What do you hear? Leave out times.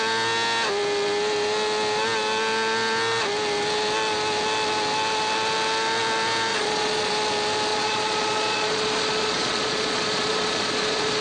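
2014 BMW S1000RR's stock inline-four engine at racing speed.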